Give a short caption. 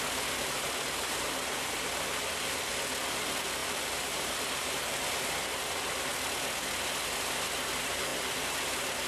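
The Il-14T's left Shvetsov ASh-82T 14-cylinder radial engine running at a steady speed with its propeller turning. The sound is loud and unchanging: a rushing noise over a low, even engine drone.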